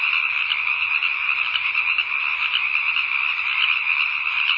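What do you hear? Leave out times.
A dense, unbroken chorus of calling animals, the steady night ambience of many callers at once, with no change in level.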